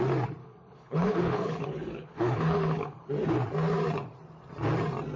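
A lion roaring in a series of five long, loud calls about a second apart, each rising and falling in pitch.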